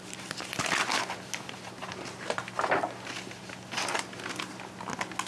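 Paper rustling and crinkling with a string of sharp clicks and taps as a hardcover picture book is handled and its page turned. The loudest click comes about a second in.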